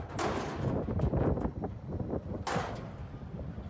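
McNeilus front-loader garbage truck on an Autocar chassis dumping a dumpster of cardboard: the raised container crashes and clatters twice, about half a second in and again a little before three seconds, with smaller knocks throughout over the truck's running engine.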